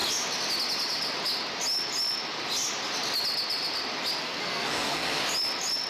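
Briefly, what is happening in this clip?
Orange-headed thrush singing in its cage, short high chirping notes coming in clusters over a loud, steady rushing noise.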